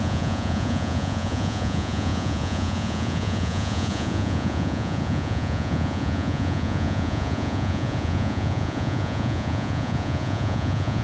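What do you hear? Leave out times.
Terex RH170 mining front shovel running, a loud steady low engine drone.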